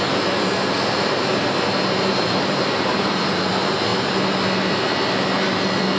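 Steady industrial noise of a wheel forging plant's machinery: an even rushing sound with a low steady hum running through it, unchanging throughout.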